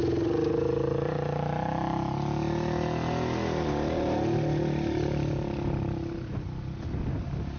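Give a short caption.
Sport quad's engine revving up and down over and over as it is ridden, pitch rising and falling with the throttle as the rider pulls wheelies.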